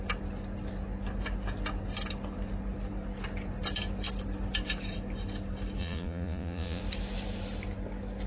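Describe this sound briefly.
Small dog eating meat scraps off a tray, chewing and licking with many small wet clicks and smacks and a few louder clicks. A steady low hum runs underneath.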